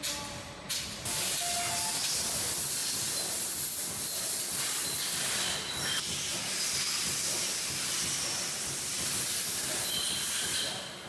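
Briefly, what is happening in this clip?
HCI FSC-V803-2 sterilization pouch making machine running.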